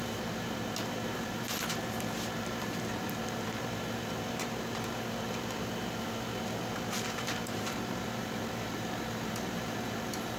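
Steady low machine hum in a small room, with a few faint light clicks and taps of parts being handled, notably about a second in and about seven seconds in.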